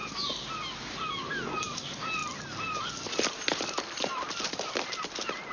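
Birds calling over and over in short, repeated calls, with footsteps clicking on cobblestones that grow busier about halfway through.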